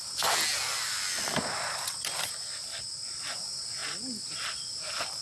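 A lure cast from a fishing reel: the line pays out with a hiss that fades over about a second and a half, then a single sharp click, the loudest sound, followed by the reel being wound in with faint even ticks, about three a second. Insects keep up a steady high buzz throughout.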